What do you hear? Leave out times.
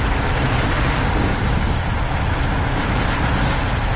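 Steady low road rumble from a vehicle driving along a city street.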